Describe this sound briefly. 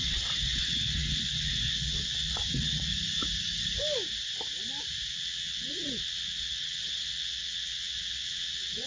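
Steady high-pitched drone of an insect chorus.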